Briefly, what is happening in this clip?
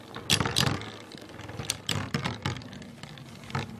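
Two Beyblade spinning tops whirring steadily on a plastic stadium floor, with sharp plastic-and-metal clacks each time they strike.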